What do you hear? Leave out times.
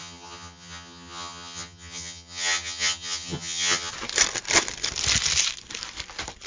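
Wrappers of Topps Stadium Club baseball card packs crinkling as they are torn open and handled, in repeated bursts with a couple of quieter stretches.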